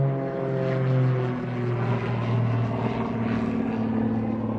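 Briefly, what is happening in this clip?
Aerobatic biplane's propeller engine passing close overhead.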